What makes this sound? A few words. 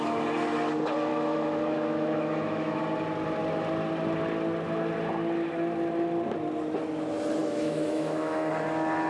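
race car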